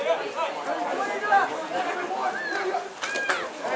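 Indistinct shouting and calling of voices across a rugby field, with a few short, sharp clicks about three and a half seconds in.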